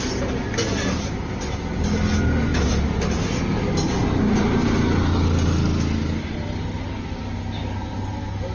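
A motor vehicle driving past on the road: a low engine rumble that builds to its loudest about four and a half to five and a half seconds in, then fades away.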